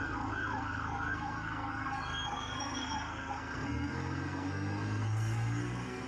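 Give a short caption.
Emergency vehicle siren sounding a slow wail, rising and falling in long sweeps.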